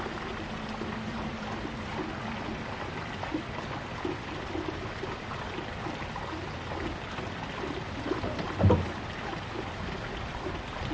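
Steady outdoor background hiss, with a short low thump about eight and a half seconds in and a low rumble near the end.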